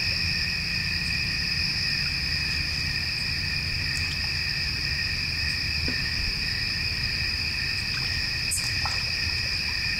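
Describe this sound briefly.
A steady night chorus of crickets, several unbroken high trills at different pitches.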